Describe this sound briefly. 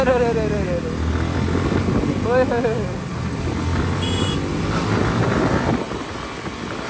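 Yamaha R15 single-cylinder sport bike engine pulling away from a standstill and accelerating.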